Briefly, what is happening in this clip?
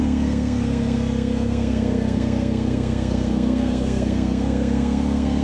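Kawasaki KFX 700 ATV's V-twin engine being ridden, revving up and down over and over.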